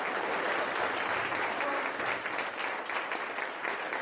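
Audience applauding: many hands clapping together, easing off slightly.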